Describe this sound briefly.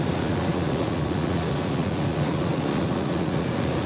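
Single-engine light aircraft's piston engine and propeller drone heard from inside the cockpit, running steadily with wind rush, as the plane descends on approach to land.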